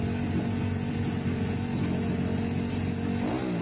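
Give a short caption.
Motocross bike engine revved while the bike sits on its stand: quick repeated throttle blips.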